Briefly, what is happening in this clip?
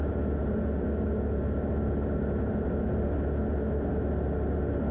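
Van's RV-12iS light aircraft's Rotax 912 iS engine and propeller running steadily in level cruise, an even, unchanging drone.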